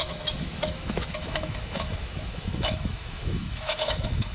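Metal exhaust header pipe on a Yamaha MT-07 clinking as it is worked into place at the engine: a string of irregular light metallic taps, each with a short ring, over low rustling of hands.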